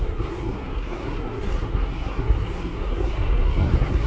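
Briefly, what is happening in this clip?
Wind rushing over an action camera's microphone on a moving Electra Townie 7D bicycle, with tyres rolling on asphalt and a steady low hum underneath.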